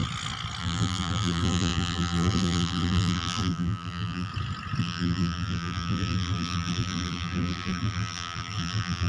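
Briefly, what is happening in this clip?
Wind buffeting a phone microphone on an open beach: a rough, irregular low rumble with a faint steady whine above it.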